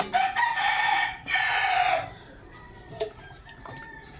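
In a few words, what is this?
rooster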